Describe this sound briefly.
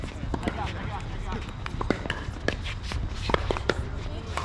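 Pickleball rally: irregular sharp pops of paddles hitting the plastic ball, with ball bounces on the hard court.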